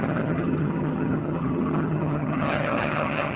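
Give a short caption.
Military aircraft in formation flying overhead.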